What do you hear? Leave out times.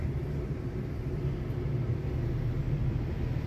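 Steady road and engine rumble of a car driving, heard from inside the cabin.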